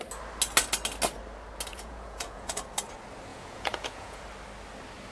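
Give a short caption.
Light clicks and clinks of aluminium camping cookware and a utensil being handled, in irregular bunches.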